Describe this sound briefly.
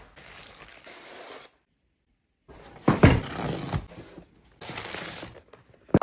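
Parcels being unpacked by hand on a wooden table: plastic bags and a bubble mailer rustling and crinkling, and cardboard boxes knocking down on the tabletop with thunks. The sounds come in separate bursts, with several short, sudden silences between them.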